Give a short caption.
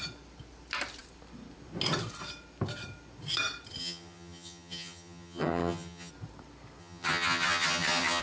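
Spoon scraping and knocking against a mixing bowl as thick brownie batter is scooped out into a pan.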